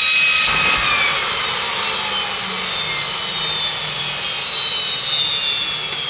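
Aero L-39 Albatros jet's turbofan engine whining over a steady rush of air, the whine sliding slowly down in pitch.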